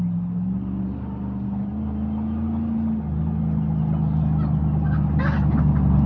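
An engine running steadily, growing gradually louder, its pitch stepping up and down a few times. A short, sharp sound cuts in about five and a half seconds in.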